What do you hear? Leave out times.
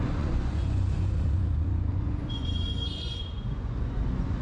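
Street traffic.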